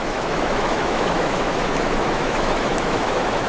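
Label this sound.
noise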